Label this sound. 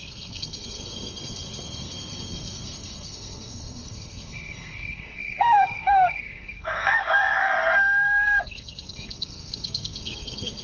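rooster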